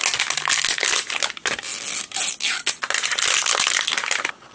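Printed paper wrapper being torn and crinkled off a MiniVerse capsule ball: a dense run of sharp crackles, loudest at the start and again near the end.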